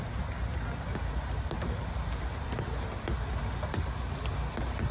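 About six sharp clicks or taps at irregular intervals, over a steady low rumble.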